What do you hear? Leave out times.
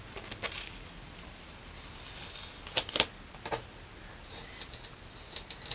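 Masking tape coated with a layer of epoxy hot coat, still slightly pliable, being peeled off a surfboard's rail and handled: faint scattered crackles and sharp clicks.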